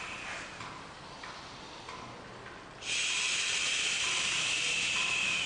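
A long hissing exhale, breath pushed out through the teeth, starts suddenly about two and a half seconds in and fades away near the end, after a quieter lull.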